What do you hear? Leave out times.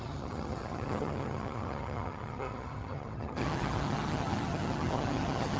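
Street traffic on a wet road, with vehicles passing.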